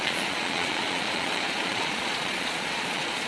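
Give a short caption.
Heavy rain pouring down, a steady even hiss of water on leaves and hard surfaces.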